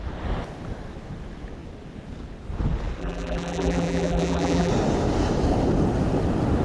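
Ocean surf breaking and washing up a sandy beach, with wind buffeting the microphone. The wash grows louder from about two and a half seconds in as a wave breaks close by.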